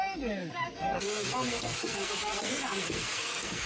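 Food sizzling as it is stir-fried in a steel wok, the hiss starting suddenly about a second in, with a utensil stirring through it. Voices are heard in the first second and faintly over the frying.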